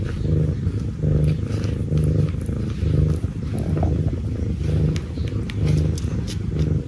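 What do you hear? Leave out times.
Mother cat purring steadily while nursing a kitten, the purr swelling and easing in a regular slow rhythm with her breathing.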